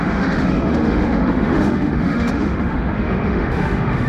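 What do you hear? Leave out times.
RAF Eurofighter Typhoon's twin EJ200 jet engines roaring in afterburner as the jet flies past and away.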